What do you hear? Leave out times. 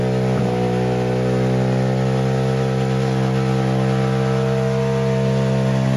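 Underbone motorcycle engine running.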